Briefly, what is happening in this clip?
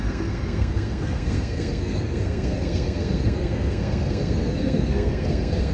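A CSX freight train passing close by.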